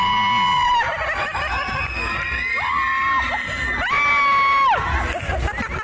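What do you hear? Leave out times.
Children shrieking over a cheering crowd.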